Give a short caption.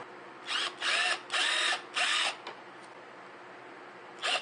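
Electric drill with a 1/16-inch bit drilling pilot holes through aluminium flashing into plywood, each run spinning up and winding down. There are four short bursts, a pause.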